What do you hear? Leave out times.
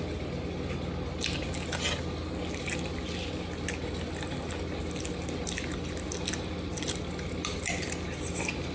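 Close-up eating sounds: a metal fork tapping and scraping in a bowl, with wet slurping and chewing of creamy Alfredo noodles.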